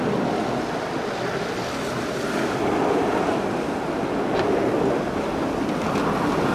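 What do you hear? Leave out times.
Snow plows at work, a tractor and plow trucks with engines running and blades scraping and pushing snow. A steady rushing noise that swells a few times as the machines pass.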